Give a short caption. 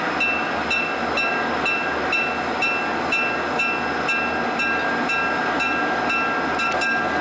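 Diesel passenger special led by Union Pacific E9 locomotive 951 passing slowly, its engines and wheels rumbling steadily.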